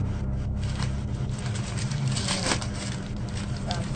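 Plastic packaging rustling and crinkling as a strip of sachets is handled and pulled from a plastic bag, loudest about two and a half seconds in, over a steady low hum.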